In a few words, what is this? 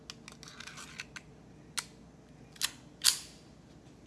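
pistol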